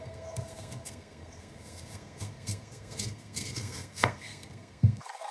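Kitchen knife paring the skin off a raw carrot on a wooden cutting board: a run of short scraping cuts, with two sharp knocks of the blade on the board near the end.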